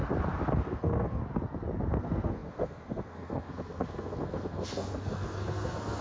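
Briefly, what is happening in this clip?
Wind buffeting and rumble from riding in an open-top car at road speed, over the steady low drone of engines.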